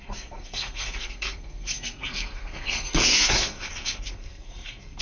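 Boxing gloves striking gloves and arms during sparring, an irregular run of short slaps and thuds with scuffing footwork. One much louder burst comes about three seconds in.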